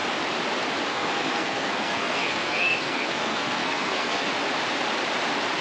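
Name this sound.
waterfall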